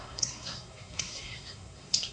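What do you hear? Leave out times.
A person chewing mouthfuls of rice and curry eaten by hand, close to the microphone: irregular soft wet clicks and smacks.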